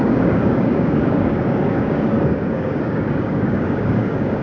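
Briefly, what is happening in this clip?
Diesel engines of semi-trucks hauling trailers, heard one after another in separate shots as each truck moves past at low speed.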